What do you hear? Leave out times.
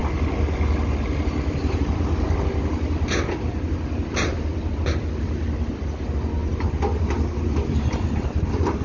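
A vehicle horn sounds in a quick run of short toots.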